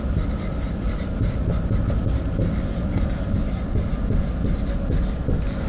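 Marker writing on a whiteboard: a quick, uneven run of short strokes as two words are written out.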